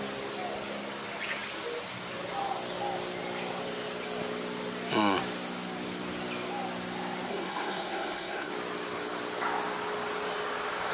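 Continuous high-pitched shrilling of insects, steady throughout, over a faint low hum. A single short pitched call about four and a half seconds in.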